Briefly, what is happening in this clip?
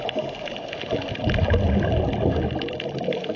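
Scuba regulator breathing heard underwater.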